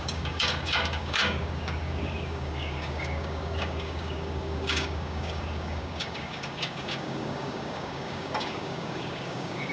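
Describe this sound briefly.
Hands handling wires and plastic wire loom: scattered sharp clicks and rattles.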